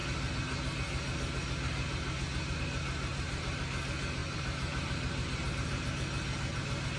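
Steady low hum under an even background hiss, unchanging throughout, with no distinct clicks or knocks.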